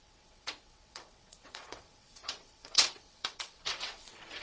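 Protective plastic film being peeled off a laptop screen and handled, giving a string of faint, irregular crackles and clicks, the sharpest about three seconds in.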